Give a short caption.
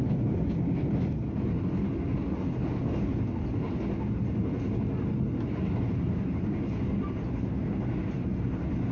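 Steady running rumble of a passenger train travelling at speed, heard from on board, with its old 1996-built coaches.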